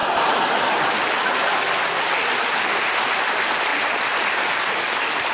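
Large audience applauding steadily for a joke, easing off slightly near the end.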